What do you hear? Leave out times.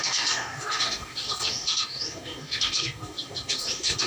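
Birds calling, chickens among them: many short, quick chirps all through, with a few longer calls.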